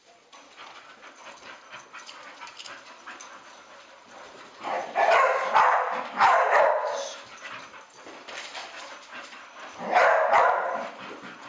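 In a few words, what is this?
dog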